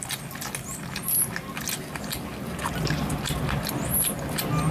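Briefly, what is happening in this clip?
Two people eating chicken curry with poori by hand: chewing and mouth sounds, with many short sharp clicks and smacks scattered through, over a low steady hum.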